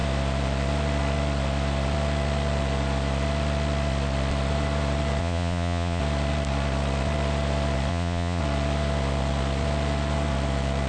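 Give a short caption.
Steady, unchanging drone of a helicopter's engine and rotors, with a thin steady whine above the low hum.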